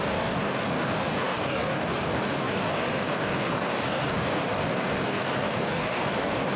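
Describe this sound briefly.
Small mountain creek cascading over stepped rock ledges: a steady, loud rush of white water.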